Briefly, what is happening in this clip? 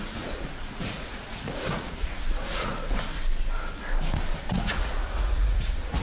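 No-gi grappling on foam mats: bodies, knees and hands thudding and slapping on the mat in many short, irregular knocks, with indistinct voices in the background.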